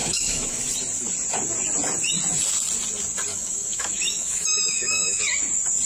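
Outdoor ambience: a steady high-pitched insect drone, low voices of onlookers, and a few short bird calls about four and a half seconds in.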